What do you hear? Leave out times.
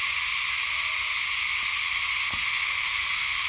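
A steady insect chorus: one continuous, unchanging high drone, over a faint low rumble.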